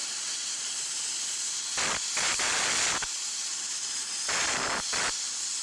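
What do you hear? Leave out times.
Helicopter running on the ground before takeoff, rotor turning: a steady high turbine hiss. Loud buffets of rotor downwash and wind hit the microphone several times.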